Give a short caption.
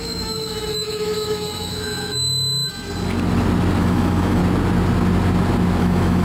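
MBTA commuter train passing.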